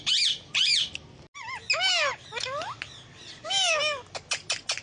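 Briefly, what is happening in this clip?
Indian ringneck parakeets calling: a quiet stretch with a few clicks and a short rising whistle.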